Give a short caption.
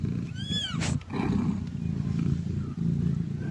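Mother cat purring in a steady pulsing rumble while her young kittens nurse.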